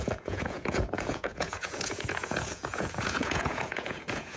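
Stiff paper envelope being handled and opened: a rapid, irregular run of crackling and rustling paper.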